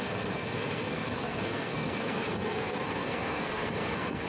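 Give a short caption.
Moving passenger train running on the rails, a steady rush of wheel and track noise.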